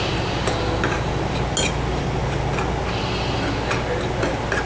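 A fork stirring a dry seasoned breading mix in a glass bowl: soft scraping with scattered light clicks of the fork against the glass, and one sharper click a little under two seconds in.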